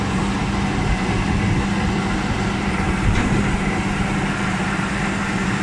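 Spindleless veneer peeling lathe running with a steady low hum from its electric motors and gear drive. There is a small click about halfway through.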